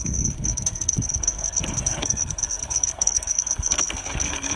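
Crickets chirping in a steady high trill, over a low, uneven rumble of wind and handling noise on the microphone.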